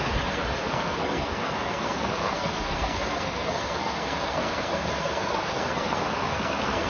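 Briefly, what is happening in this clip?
A shallow, rocky stream rushing and babbling steadily.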